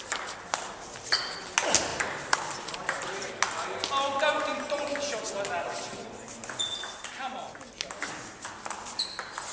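Table tennis ball clicking off bats and the table during rallies: many sharp clicks at irregular intervals.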